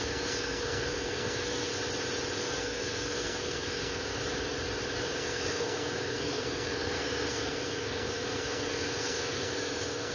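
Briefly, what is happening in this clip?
Compressed-air gravity-feed spray gun hissing as paint is sprayed onto a car body, the hiss swelling and easing in passes over a steady machine hum.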